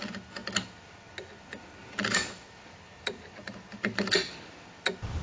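Marking knife scoring a line in an osage orange gunstock along the edge of the steel receiver: faint short scrapes and clicks of the blade, with two louder strokes about two and four seconds in.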